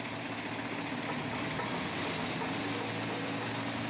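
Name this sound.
truck engine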